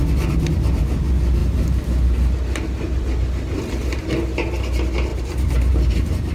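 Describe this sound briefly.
Crayon rubbed back and forth over paper laid on a galvanized metal trash can lid, in many quick scraping strokes, over a low steady rumble.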